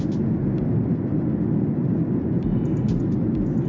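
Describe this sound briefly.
Steady low rumble of jet airliner cabin noise in cruise, the engines and airflow heard from inside the cabin.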